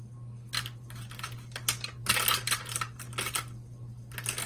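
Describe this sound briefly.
Paper dollar bills being handled and laid down on a tabletop.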